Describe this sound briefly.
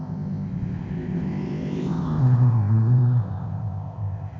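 Road traffic going by: several vehicles pass one after another, their tyre noise swelling and fading.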